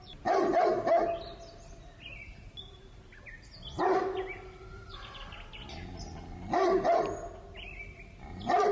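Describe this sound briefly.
A big dog barking in short runs of two to four barks.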